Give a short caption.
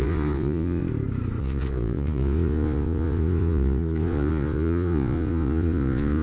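Kawasaki KLX110 pit bike's small single-cylinder four-stroke engine being ridden, its revs rising and falling again and again with throttle and gear changes. Rattles and knocks from the bike come over the rough trail.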